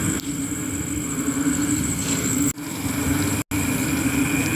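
Steady background hum over a noisy wash, with a constant low tone; the sound cuts out briefly twice near the middle.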